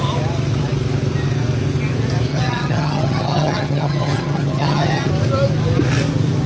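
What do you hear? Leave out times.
Steady road-traffic rumble.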